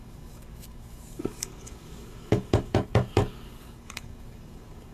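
Trading cards tapped against the tabletop: five quick knocks in under a second, about halfway through, with faint handling ticks before them.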